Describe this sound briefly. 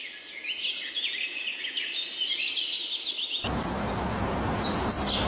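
Birds chirping and singing in repeated short phrases.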